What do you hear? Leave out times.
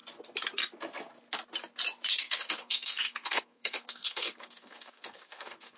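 Dishes, glassware and cutlery clinking and clattering as a dishwasher is unloaded, with the cutlery basket jangling: a long, dense run of sharp clinks.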